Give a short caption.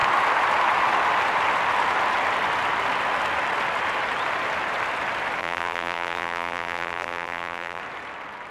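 A crowd applauding steadily.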